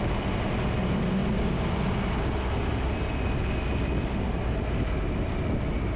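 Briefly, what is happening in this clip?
Motorcycle riding along.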